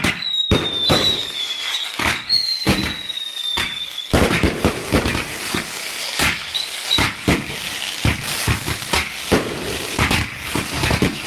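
Fireworks going off in a rapid barrage of bangs and crackling bursts. Through the first four seconds or so, high whistles from whistling fireworks sound over the bangs, each dropping slightly in pitch.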